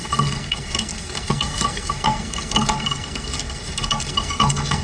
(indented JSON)
{
  "title": "backyard - backyard, rain drops in eaves gutter (mic very close)",
  "date": "2008-08-10 17:15:00",
  "description": "10.08.2008 17:15 closeup",
  "latitude": "52.49",
  "longitude": "13.42",
  "altitude": "45",
  "timezone": "Europe/Berlin"
}